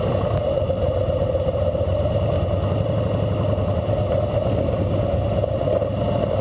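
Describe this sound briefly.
Harley-Davidson Fat Boy Lo's air-cooled V-twin engine running steadily at a slow parade pace, heard from a camera mounted on the bike, with other motorcycles riding close by.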